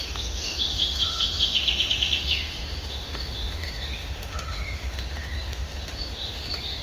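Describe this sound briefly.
Birds singing.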